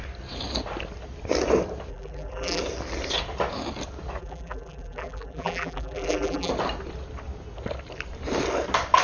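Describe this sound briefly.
People slurping and chewing instant noodles close to the microphone.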